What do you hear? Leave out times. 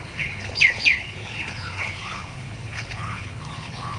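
Domestic chickens clucking at intervals while feeding.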